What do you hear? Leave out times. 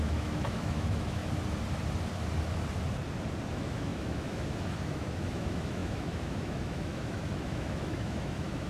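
Steady rush of high, fast floodwater.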